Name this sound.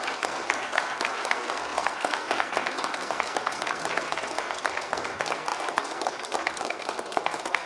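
applause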